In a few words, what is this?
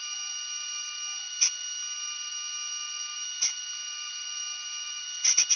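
TIG welder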